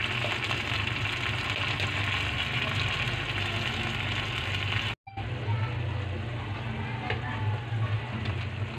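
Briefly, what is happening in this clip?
Sardines in tomato sauce sizzling in a steel wok, with a metal spatula scraping and tapping the pan as they are stirred.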